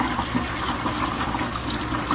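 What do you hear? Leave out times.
Aquarium gravel-vacuum siphon drawing water out of the tank during a water change: a steady rush of water through the hose.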